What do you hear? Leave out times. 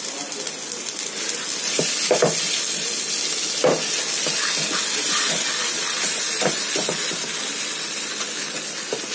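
Semolina and milk cream sizzling in ghee in a non-stick pan while being stirred, with a steady frying hiss. A metal spoon scrapes and clicks against the pan now and then.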